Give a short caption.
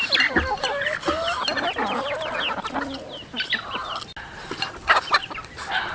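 Chickens clucking close by, with many short, high chirps running through, over a few light clicks of eating.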